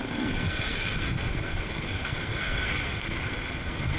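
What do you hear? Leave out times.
Skis sliding and scraping over packed snow, with wind rumbling on the camera's microphone.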